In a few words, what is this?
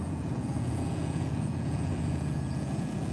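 burner flame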